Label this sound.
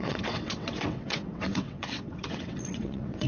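fishing tackle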